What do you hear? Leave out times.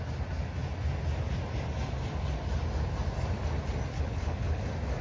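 Freight train cars rolling steadily past, a loud continuous rumble of wheels on rail.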